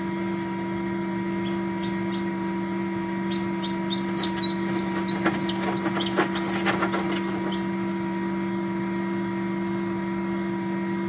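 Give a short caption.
Chick peeping: runs of short, high cheeps in quick succession, in two spells.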